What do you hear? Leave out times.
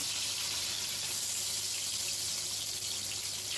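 A whole yellow croaker pan-frying in oil in a stainless steel wok: a steady sizzle with scattered crackles over a low hum.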